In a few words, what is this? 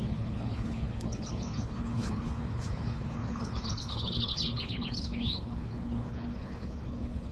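bird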